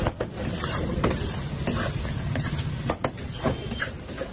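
Metal ladle scraping and clinking against a steel wok as fried rice is stirred and tossed, in irregular strokes over a steady hiss.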